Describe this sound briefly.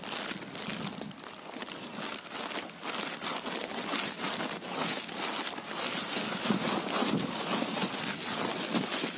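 Irrigation water spreading over and soaking into muddy, straw-strewn field soil, a dense crackle of many small clicks that grows louder and softer in stretches.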